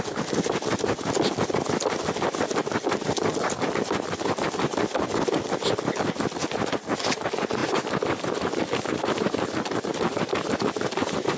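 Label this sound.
footsteps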